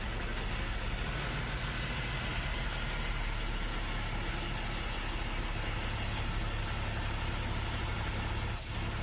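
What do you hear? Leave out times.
Heavy truck's diesel engine running steadily, heard from inside the cab.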